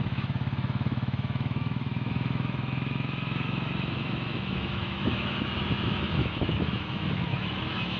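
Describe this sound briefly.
Hero Splendor motorcycle's small single-cylinder engine running steadily while riding.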